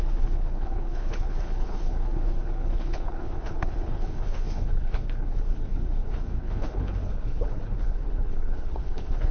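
Motorhome engine running as the vehicle drives slowly, heard from inside the cab: a steady low rumble with scattered clicks.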